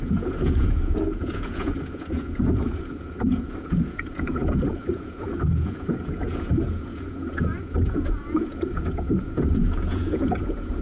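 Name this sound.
boat hull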